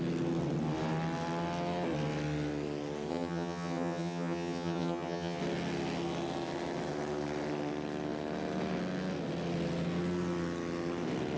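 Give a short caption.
Several 150 cc racing kart engines running hard, their pitch rising and falling as they accelerate and back off through the corners, with more than one engine heard at once.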